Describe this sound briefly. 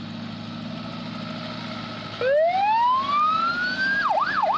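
Fire engine siren.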